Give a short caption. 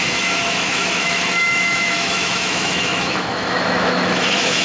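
The double-bladed circular headsaw of an old sawmill running and ripping a log on the carriage: a steady whine with the rasp of the blade through the wood.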